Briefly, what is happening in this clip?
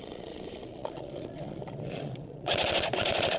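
Airsoft rifle firing on full auto.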